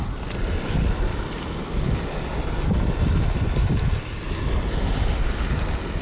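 Wind buffeting the microphone, a gusty low rumble that rises and falls.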